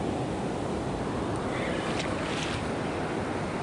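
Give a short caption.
Ocean surf breaking and foaming white water washing around the wading angler.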